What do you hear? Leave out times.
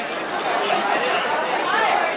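Several voices talking over one another in a continuous babble of chatter, with no single voice clear.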